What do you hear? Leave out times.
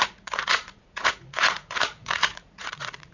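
Plastic 3x3 Rubik's Cube being turned by hand.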